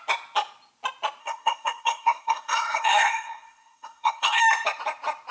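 Chickens clucking in a quick run of short clucks, with a louder, longer call about two and a half seconds in and another a little over a second later.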